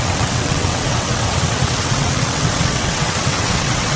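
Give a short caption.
Water from a small rock cascade fountain spilling over stone tiers into pools, a loud, steady rush of falling water.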